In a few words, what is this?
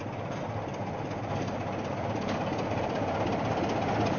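diesel locomotive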